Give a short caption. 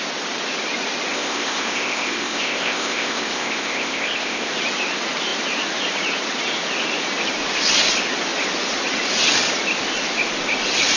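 Rural outdoor ambience: a steady hiss with faint high chirping.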